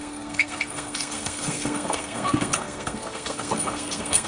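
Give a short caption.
Team of draft horses hitched to a forecart stepping and turning: hoof steps and clinks of harness and chains.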